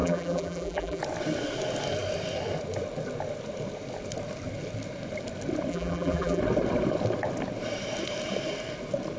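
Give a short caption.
Scuba diver's regulator breathing underwater, heard through a camera housing: a short hiss of inhaled air.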